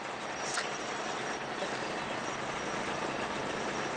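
A boat's engine idling, a steady running hum with noise over it, and one brief click a little under a second in.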